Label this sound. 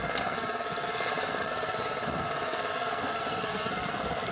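boat motor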